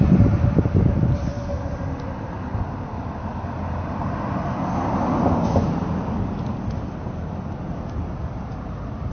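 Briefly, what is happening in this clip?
Street traffic: a heavy vehicle's engine drone.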